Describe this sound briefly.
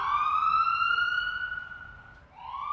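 Distant ambulance siren on a slow wail.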